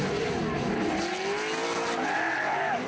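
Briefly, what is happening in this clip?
Drift cars sliding sideways with their tyres squealing, engines revving hard. The engine pitch swings up and down again and again as the throttle is worked through the slide.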